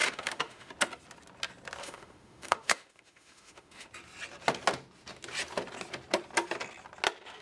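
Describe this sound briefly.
A cardboard Logitech C920 webcam box and its clear plastic insert being handled and opened: scattered clicks, crinkles and rubbing of cardboard and plastic.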